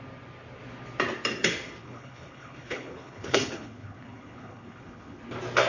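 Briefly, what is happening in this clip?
Sharp metal clinks and knocks from handling an aluminium moka pot: a spoon tapping the pot as ground coffee goes in, and the pot set on a gas stove's metal grate, over a low steady hum.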